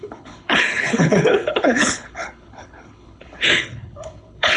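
Young men laughing: one long burst of laughter about a second in, then two short breathy bursts near the end.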